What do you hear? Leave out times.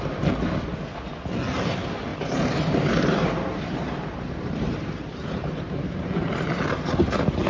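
A burning CAF commuter train giving off irregular sharp bangs and cracks, some in quick clusters, over a rushing noise; the fire was set off by an electrical discharge from the high-voltage overhead cables that fell onto the carriage.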